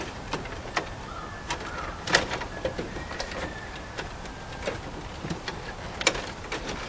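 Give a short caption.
Irregular sharp clicks and light taps of hand tools and stiff copper wire being worked in a breaker panel, as wire splices are twisted and capped with wire nuts.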